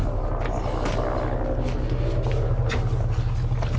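Steady low mechanical hum, like a motor or engine running, with a few faint taps about a second in and near the end.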